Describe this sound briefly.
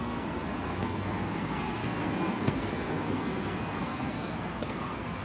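Road traffic running steadily.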